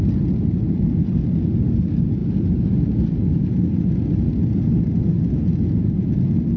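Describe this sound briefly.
Steady, loud low rumble inside a passenger jet's cabin during its takeoff run and lift-off: the jet engines at takeoff power and the airframe heard through the fuselage.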